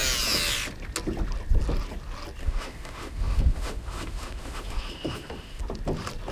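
Baitcasting reel whirring as a lure is cast, the spool's whine falling in pitch for about a second and then stopping with a click. Then a low steady rumble with scattered small ticks and knocks while the lure is fished back.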